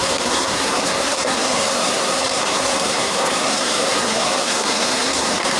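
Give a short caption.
A small engine running steadily at a constant speed.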